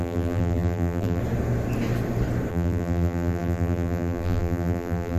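Inside a Taiwan Railways local commuter train pulling slowly away from a station: a steady low hum over an even noise of running.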